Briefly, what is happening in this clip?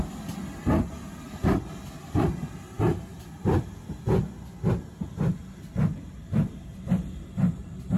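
Steam locomotive starting a train.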